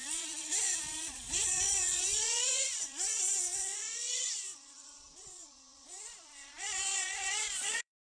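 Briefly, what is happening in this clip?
Modded Picco .28 P3 two-stroke nitro engine in an RC monster truck, revving up and down again and again under throttle as the truck is driven.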